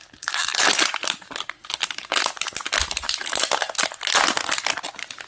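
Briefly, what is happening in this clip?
Plastic trading-card pack wrapper being torn open at its crimped seam and crinkled as it is pulled apart around the cards.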